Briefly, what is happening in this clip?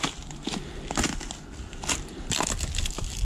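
Dry leaf litter and thin snow crunching and crackling under hands and boots on the forest floor.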